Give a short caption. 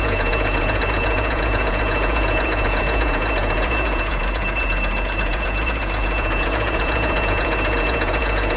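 Elmo film projector running: a steady mechanical clatter from its film-advance mechanism over a constant motor hum.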